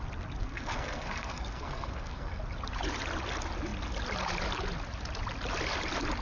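Fast-flowing river water rushing and splashing, surging louder a few times.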